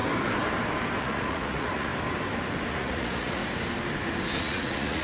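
Shinkansen bullet train pulling in alongside the platform: a steady rumble and rush of the cars rolling past, with a brighter hiss joining about four seconds in.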